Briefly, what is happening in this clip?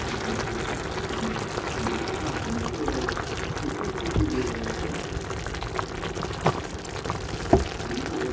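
A stew of meat and white beans simmering in a pan, a steady bubbling hiss.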